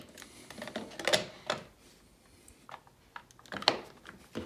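Ecobee 3 Lite thermostat being pressed onto its wall base plate: a handful of sharp plastic clicks and taps, the loudest about three and a half seconds in.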